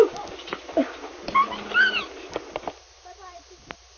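A domestic cat meowing: one rising-and-falling call right at the start and another about one and a half seconds in, followed by fainter short calls near the end.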